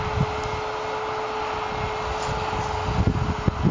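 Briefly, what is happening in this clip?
A steady hiss and hum.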